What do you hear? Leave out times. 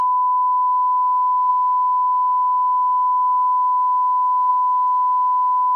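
Steady 1 kHz reference test tone, a single unwavering pitch held at constant level, the line-up tone that plays with colour bars at the head of a broadcast videotape.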